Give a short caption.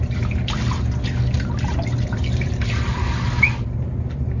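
Water running from a kitchen tap into a sink.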